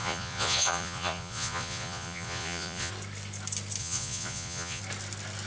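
Black pepper being dispensed from a small jar over the food: faint, quick, light clicks, thickest about three and a half to four and a half seconds in, with one louder click about half a second in. A steady low electrical hum runs underneath.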